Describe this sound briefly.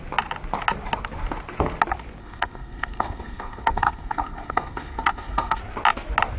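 Footsteps on a wooden boardwalk.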